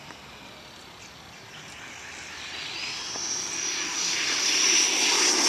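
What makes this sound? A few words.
RC car engine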